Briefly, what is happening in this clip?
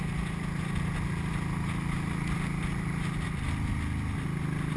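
Cruiser motorcycle riding at road speed, heard from its handlebars: a steady engine note with a rushing of wind over it, the engine's pitch stepping up or down a few times.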